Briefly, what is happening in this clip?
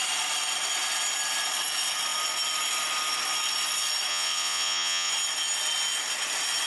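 Protool DCC AGP 125 vacuum-shrouded grinder cutting a non-slip groove into a polished concrete step along a guide rail.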